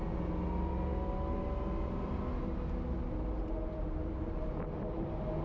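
The 1969 Camaro Z/28's 302 V8 running steadily under way, its engine note holding level with slight rises in pitch.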